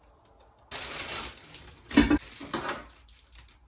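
Plastic planter liner rustling as it is handled, then a sharp thump about two seconds in and a lighter knock soon after.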